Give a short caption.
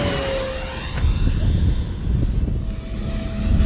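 Electric motor and propeller of an E-Flite 1.2 m P-47 Thunderbolt RC model flying on a 4S battery, whining through several low passes.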